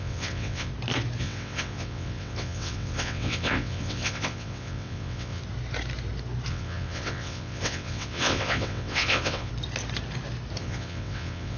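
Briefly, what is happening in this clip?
Trading cards and their packaging being handled: scattered sharp clicks and taps, a dozen or so at uneven intervals, with faint rustling between them over a steady low hum.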